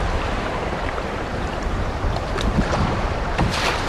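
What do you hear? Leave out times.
Wind buffeting the microphone over the rush of choppy river water around a canoe.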